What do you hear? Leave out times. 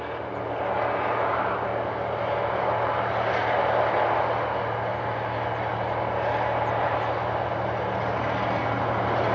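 Diesel locomotives 1303 and GWN003 hauling an empty iron ore train, a steady engine drone that grows louder as the train approaches.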